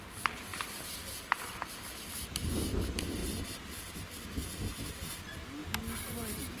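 Shoes scuffing and rubbing on a dirt baseball infield, with a few sharp clicks in the first two seconds and a longer, louder rasp about three seconds in.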